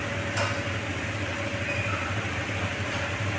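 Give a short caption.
Electric tabletop bread slicer running with a steady hum while a loaf is pushed through its blade frame to be sliced.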